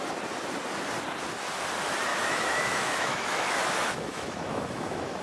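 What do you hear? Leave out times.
Whitewater of a river in flood rushing over rocks and down a waterfall.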